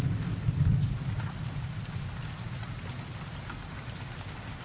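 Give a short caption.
Steady heavy rain falling.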